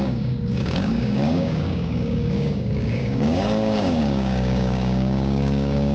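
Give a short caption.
Demolition derby car's engine heard from inside the stripped cab, revving up and falling back again and again as the car is driven, with several brief drops where the throttle is let off.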